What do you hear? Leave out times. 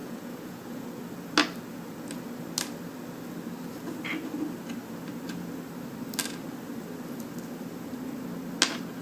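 A few single light clicks and taps as small lens parts and magnetic rings are handled and set down on the table.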